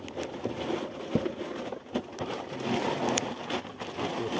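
Rustling and handling noises with a few sharp clicks and knocks, as bags and gear are unwrapped and moved about while a vehicle's rear compartment is searched.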